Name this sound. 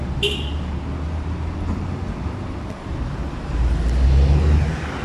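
traffic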